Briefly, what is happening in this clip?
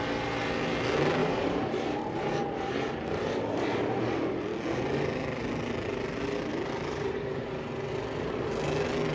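Several pickup truck engines held at high revs while their rear tyres spin through burnouts and donuts, a continuous loud mix of engine noise and tyre noise that swells and eases.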